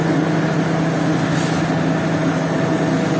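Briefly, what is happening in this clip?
A machine motor running steadily.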